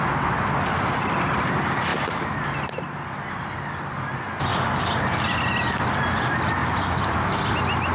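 Softball pitch smacking into the catcher's mitt with a sharp pop about two and a half seconds in, over steady gusting wind on the microphone. Short trilled bird chirps come at the start and again near the end.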